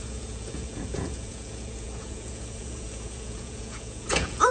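Steady hiss with a low hum from a lit gas stove burner with tortillas frying on a griddle over it. Near the end come a few sharp knocks and the start of a voice.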